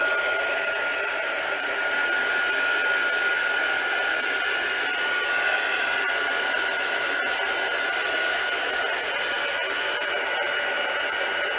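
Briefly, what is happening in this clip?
Small handheld craft dryer blowing steadily to dry a coat of gesso: an even rush of air with a steady high whine.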